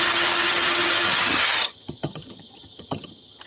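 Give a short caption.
Cordless drill running steadily at one pitch, boring a hole down through a metal bracket into a 2x4, in three long runs.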